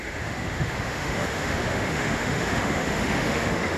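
Ocean surf breaking and washing up the beach, a steady rush of water, with wind buffeting the microphone.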